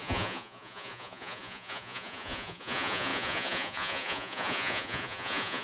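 Clear plastic packaging crinkling as it is handled and pulled open by hand, busier in the second half, with one sharp snap about four seconds in.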